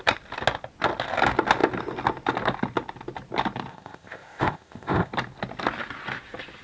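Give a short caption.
Paper and plastic craft supplies being handled and rummaged through on a desk.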